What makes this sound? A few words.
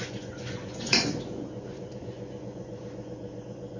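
ladle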